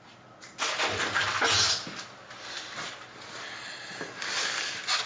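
Handling noises and crinkling plastic film as a plastic-wrapped insulated panel is picked up and moved about, in irregular rustling bursts, loudest about one and a half seconds in and again near the end.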